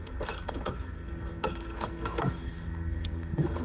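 Handling noise of wiring being hooked up: several small sharp clicks and rattles as a spade connector is fitted to a jump-pack clamp and the wires and a switch box are picked up, over a low steady hum.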